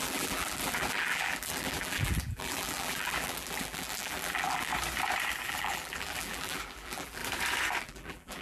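Plastic bag crinkling as Ravensburger cardboard jigsaw pieces are tipped out of it into the box, the pieces pattering down as a dense stream of small clicks with several louder surges.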